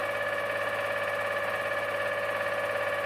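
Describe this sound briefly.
P14 hydraulic pump on a coiled tubing unit's wet kit running under pressure while its neutral position is set: a constant whine made of several steady high tones over a mechanical hum.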